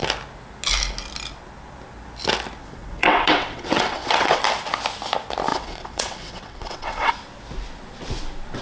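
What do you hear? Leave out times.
Paper coffee bag crinkling as it is handled and opened, with coffee beans clattering as they are scooped with a wooden spoon and tipped into a ceramic cup. Uneven rustles broken by a few sharp clicks.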